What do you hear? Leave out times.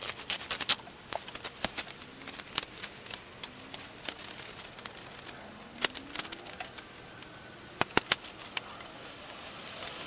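Socket wrench ratcheting in short runs of sharp clicks as the mounting bolts of a new Briggs & Stratton Magnetron ignition coil are tightened down against the flywheel gap.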